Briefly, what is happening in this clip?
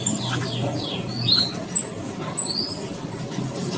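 Caged songbirds chirping and calling in short, scattered high notes and quick sweeping whistles, with light clicks and fluttering as they hop and move about the wire cages. A steady low hum lies underneath.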